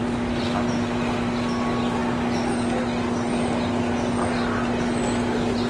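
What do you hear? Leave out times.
Mallard ducklings peeping repeatedly in short, high, thin notes over a steady low hum.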